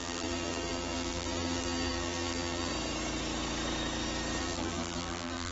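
Norwood LM29 portable bandsaw mill running steadily, its engine humming as the band blade cuts through a Virginia pine log.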